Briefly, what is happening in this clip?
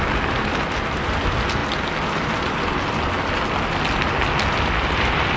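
Steady, even hiss with faint scattered patter, like light rain.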